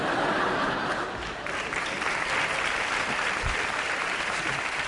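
Studio audience applauding, growing stronger about one and a half seconds in.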